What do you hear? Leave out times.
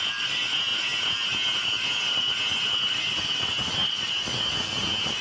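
Angle grinder grinding steel, a steady high-pitched whine with a hiss as the disc bites into the scrap-metal blank of a hoe, throwing sparks.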